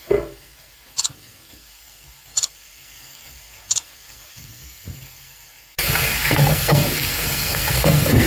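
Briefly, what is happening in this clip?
Chicken and vegetables sizzling in butter in a frying pan while a wooden spoon stirs and scrapes them around.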